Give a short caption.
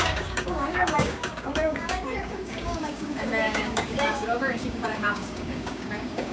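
Indistinct talking from children and adults in a room, with scattered light clicks and clatter.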